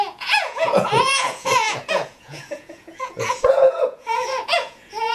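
A baby laughing in repeated bursts of giggles and high squeals, set off by a man's pretend sneezing. Near the end there is a drawn-out lower voice.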